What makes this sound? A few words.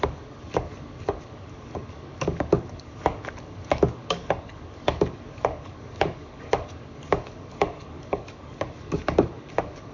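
potato masher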